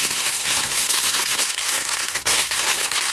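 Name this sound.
aluminium foil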